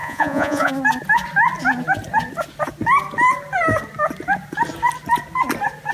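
A litter of two-week-old puppies squeaking and whining together: many short, high, rising squeaks overlapping, with a longer falling whine near the start.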